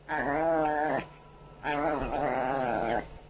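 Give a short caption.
Domestic cat yowling while tussling with a small dog.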